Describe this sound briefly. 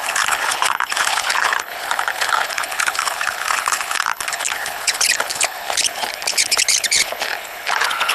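Scratching, rubbing and clicking as a car headliner and its roof trim are worked into place by hand, with a few short squeaks.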